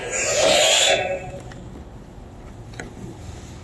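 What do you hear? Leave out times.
A spoken word rings on in the echo of a concrete parking garage and dies away.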